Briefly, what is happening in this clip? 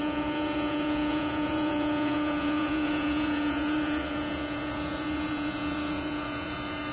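Hydraulic power pack of a vertical clothes baler running with a steady hum.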